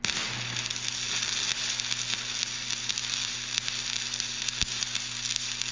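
Shielded metal arc (stick) welding with a 1/8-inch 7018 electrode: the arc strikes suddenly under half a second in and then burns with a steady hiss and fine crackles, with a low hum underneath.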